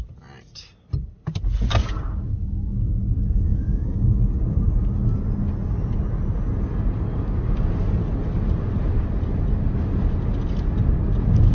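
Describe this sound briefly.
Road and tyre rumble inside the cabin of a Ford Mustang Mach-E GT Performance electric car travelling at about 70 mph.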